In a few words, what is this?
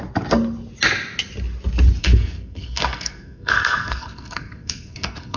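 dishes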